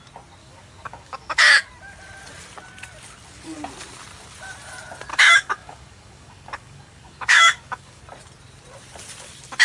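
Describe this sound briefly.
Red junglefowl hen cackling to call a rooster.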